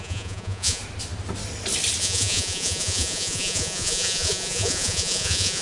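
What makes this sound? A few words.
water tap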